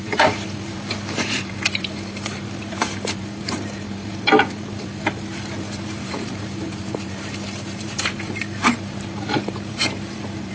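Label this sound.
ratchet wrench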